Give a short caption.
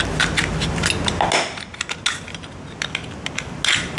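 Metal parts of an Audi 2.5 TDI accessory belt tensioner (059145283A) clicking and clinking as they are handled and fitted together by hand: a string of sharp taps and knocks.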